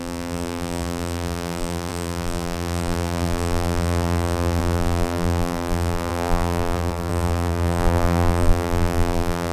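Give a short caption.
Wind rushing through trees, growing louder in gusts.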